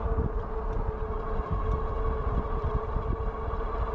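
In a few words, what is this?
e-bike motor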